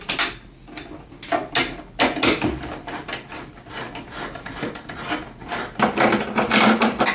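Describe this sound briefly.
Scattered clicks, knocks and metallic clatter of a CRT monitor chassis and hand tools being handled as the monitor assembly is unbolted and lifted out of its sheet-metal bezel.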